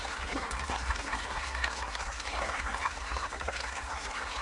Rosemary's Playground, Woodward Ave. &, Woodbine St, Ridgewood, NY, USA - Snow melting at Rosemary's Playground
The last blizzard left Rosemary's Playground covered with a thick blanket of snow.
This recording captures the sound of the snow melting and going through the drainage system.